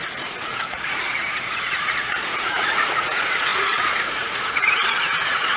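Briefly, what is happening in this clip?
Several Traxxas Bandit electric RC buggies racing on dirt, their motors whining and rising and falling in pitch over each other as they speed up and slow down, with tyre and gravel noise.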